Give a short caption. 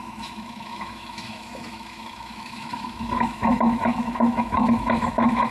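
Steady drone on a charter fishing boat, typical of its engine running.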